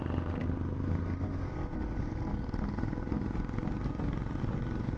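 Motorcycle engine running steadily, heard from on board the moving bike while it rides along.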